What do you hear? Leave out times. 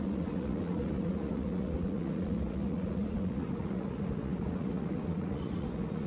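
Motorboat running at speed: a steady engine hum under heavy wind and water rush.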